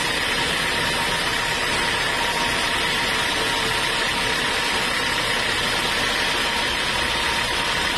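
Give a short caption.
Band sawmill running steadily as its blade saws through a mahogany log, a constant machine drone with a steady high whine over it.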